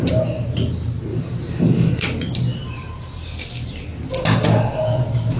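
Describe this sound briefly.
Scattered sharp clicks and taps from handling a glass jar and trimming ribbon with scissors.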